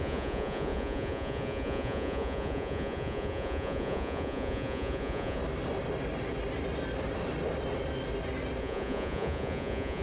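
Freight train of covered hopper cars rolling steadily across a steel girder bridge. The wheels and cars on the rail and bridge deck make a continuous, even noise.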